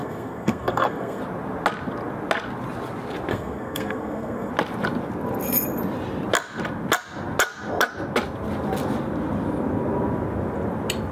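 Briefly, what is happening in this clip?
Martinez M1 15-oz titanium framing hammer driving nails into a wooden beam: sharp single strikes on the nail heads, coming in irregular runs of several blows with pauses between. A steady hiss of background noise runs under the blows.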